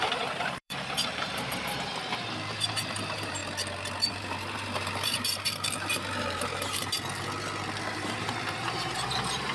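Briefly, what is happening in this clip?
Bulldozer's diesel engine running steadily, with repeated metallic clanking and rattling from the working machine.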